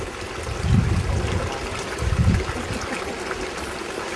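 Spring water streaming steadily out of a cave mouth, an even rushing sound, with two brief low rumbles about one and two and a half seconds in.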